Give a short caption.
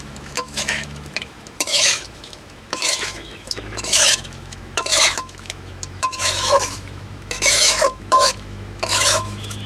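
Metal spatula scraping and stirring thick curry in an aluminium kadai.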